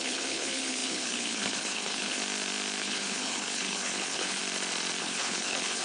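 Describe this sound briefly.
O.S. FS-48 Surpass four-stroke model glow engine running with its propeller.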